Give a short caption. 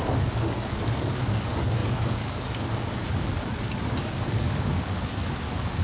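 Steady rainfall, a dense hiss of drops.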